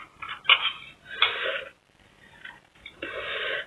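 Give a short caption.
Close eating sounds: a metal spoon clicking and scraping against a bowl and plate, with chewing, in many short irregular ticks.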